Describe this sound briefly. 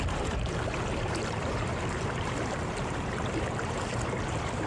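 Steady rushing of a river's current flowing close by.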